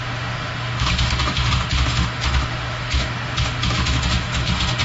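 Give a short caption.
Typing on a computer keyboard.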